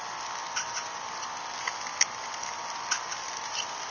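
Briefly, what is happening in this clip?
Iguana meat sizzling on a charcoal grill over live coals and flames, with a steady hiss and frequent irregular pops and crackles. A faint steady hum runs underneath.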